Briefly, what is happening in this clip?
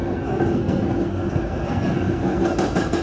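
Passenger train running along the track: a steady rumble and hum, with scattered clicks of the wheels over rail joints.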